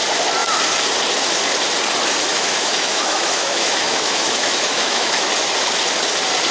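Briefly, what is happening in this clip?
A steady, even hiss of outdoor background noise, strongest in the high range, with no clear calls or tones standing out.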